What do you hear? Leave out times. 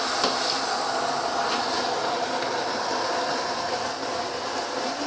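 Stir-frying in a steel wok: a metal ladle knocks and scrapes against the pan while garlic and chilies sizzle in oil.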